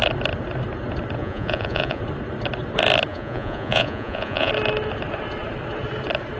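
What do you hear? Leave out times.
Cabin sound of a moving car picked up by a windscreen dashcam: a steady road and engine rumble with irregular clicks and knocks of interior and mount rattle.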